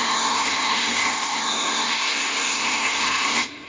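A wooden sheath blank is pressed against a spinning coarse-grit sanding disc, making a loud, steady abrasive hiss over the hum of the motor. About three and a half seconds in, the wood is lifted off and only the motor keeps running.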